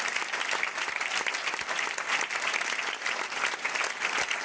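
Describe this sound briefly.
Theatre audience applauding, a dense, steady clapping that keeps up without a break.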